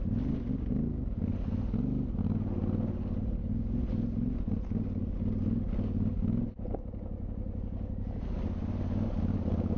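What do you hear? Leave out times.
Yamaha Ténéré 700's 689 cc parallel-twin engine running with a deep rumble as the bike rides a muddy gravel track, with tyre and wind noise.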